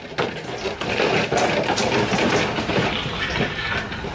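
Crinkling and rustling from cardboard Happy Meal boxes being handled, with many irregular clicks and taps.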